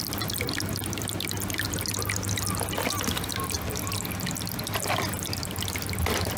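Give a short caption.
A thin stream of water falling from a small spout over rocks into a miniature pond: a steady trickling splash with light drips.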